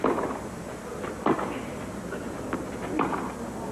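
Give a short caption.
Tennis ball struck back and forth by racquets in a clay-court baseline rally.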